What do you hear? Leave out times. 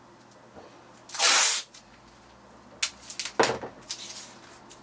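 Scotch masking tape pulled off its roll in short, noisy rasps.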